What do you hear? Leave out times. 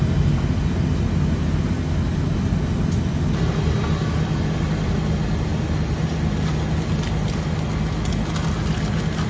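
Steady low mechanical hum with a few sharp clicks and taps as thermistor wires and a connector are handled at an air-conditioner's control board.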